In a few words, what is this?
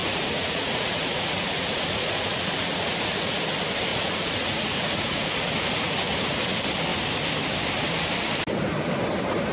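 stream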